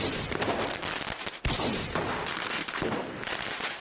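A loud, dense run of crackling bangs and crashes that cuts in abruptly and stops just as suddenly about four seconds later.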